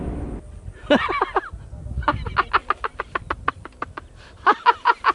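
A man laughing heartily in rapid 'ha-ha' pulses, about six a second. A short burst comes first, then two long runs of laughter.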